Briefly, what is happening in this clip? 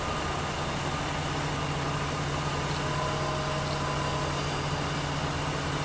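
Diesel engine of the mobile crane holding the suspended locomotive body, running steadily at a constant speed.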